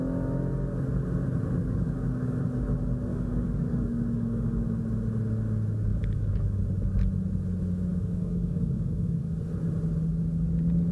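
BMW E36 328i's straight-six engine heard from inside the cabin while driving. The revs ease down over the first half, hold, then climb again near the end.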